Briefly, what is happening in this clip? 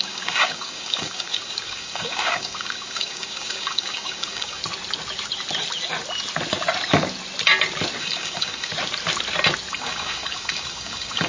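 Cooking sounds: scattered, irregular knocks and clinks of utensils against cookware over a faint steady hiss, with some liquid sound.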